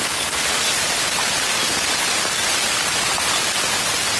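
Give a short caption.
Heavy rain falling steadily on leaves, an even, unbroken hiss.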